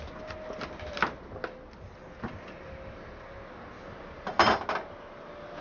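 Knife cutting a whole green breadfruit in half: a few scattered knocks and cracks, then a louder cluster of cracks and knocks about four and a half seconds in.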